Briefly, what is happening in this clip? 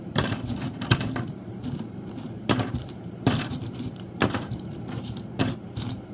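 Small plastic LEGO minifigures clicking and clattering as they are picked up and set down one at a time while being counted.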